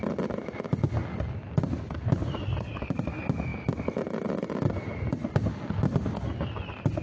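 Fireworks finale barrage: aerial shells bursting in a dense, irregular string of bangs and crackles, with a high falling whistle recurring about every four seconds.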